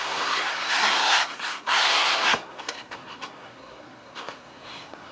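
Foam board pieces rubbing and scraping against each other as they are slid together, in two long strokes within the first two and a half seconds, followed by faint handling taps.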